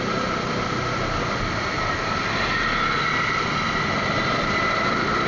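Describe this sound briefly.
Motorcycle engine and road noise picked up by a helmet-mounted action camera's microphone, the engine pitch rising and falling as the bike speeds up and slows in traffic. A steady high whine runs underneath.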